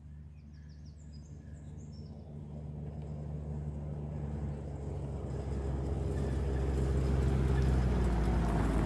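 John Deere Gator utility vehicle approaching along a gravel track, its engine running steadily and growing louder as it nears.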